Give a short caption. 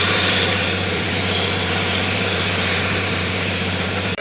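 Borewell drilling rig running steadily under load: a constant low engine-and-compressor hum with a loud hiss as cuttings and water are blown out of the bore.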